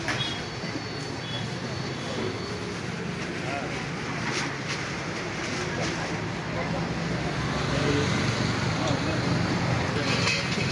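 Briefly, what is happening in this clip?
Roadside street ambience: a steady traffic hum with indistinct background voices and a few brief clicks.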